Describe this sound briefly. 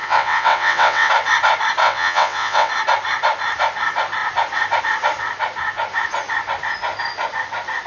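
Shiba Inu panting with its mouth open.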